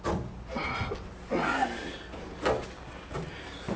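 A large fiberglass front clip being lifted and shifted by hand, giving irregular hollow knocks and bumps every second or so as the panel moves and settles.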